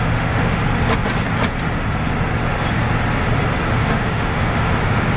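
Steady low engine drone and road and wind noise of a moving vehicle heard from on board, with a few faint clicks.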